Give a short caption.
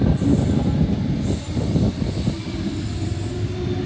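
Sydney Trains Tangara electric train pulling out and running past.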